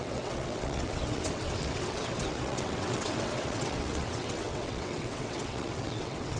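Rain falling steadily, with sharp drop taps scattered through it.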